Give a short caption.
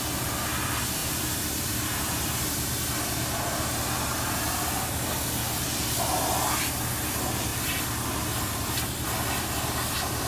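Kärcher K3 Silent pressure washer spraying a water jet onto a Caterpillar excavator's boom.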